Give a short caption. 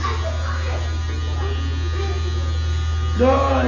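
Electric hair clippers running with a steady low hum.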